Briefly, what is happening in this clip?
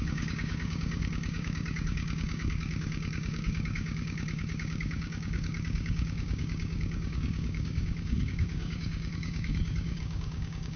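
Kubota two-wheel walking tractor's single-cylinder diesel engine running steadily under load as it works the field, with a fast even chugging rhythm.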